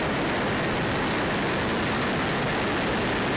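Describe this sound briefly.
Radio-controlled DC-6B scale model in flight, heard from a camera on its airframe: loud, steady motor and propeller noise mixed with rushing air, with a thin high whine held throughout.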